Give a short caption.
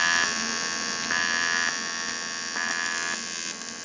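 Pulsed AC TIG welding arc on aluminium, set to 150 amps: it strikes suddenly a moment in and buzzes steadily.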